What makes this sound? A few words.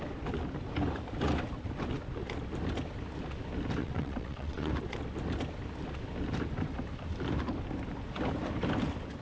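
boat wind noise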